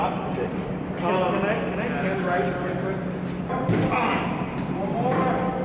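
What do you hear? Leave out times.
Several people talking at once in a large, echoing hall over a steady low hum, with a few sharp thumps.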